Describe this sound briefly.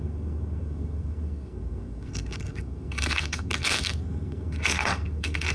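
Small hardware being handled.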